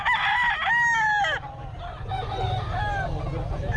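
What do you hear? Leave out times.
Many gamecocks crowing and clucking at once, their calls overlapping.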